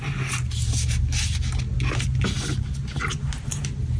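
A wooden craft stick rubbed along the fold of a small paper booklet to crease it: several scratchy rubbing strokes and paper rustles with a few light taps, over a low steady hum.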